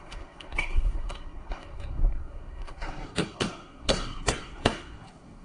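Sharp metal taps and clinks of tools and parts while pushrod tubes are fitted to a Franklin 165 aircraft engine: light clicks and dull bumps at first, then a quick run of about five sharp knocks about halfway through.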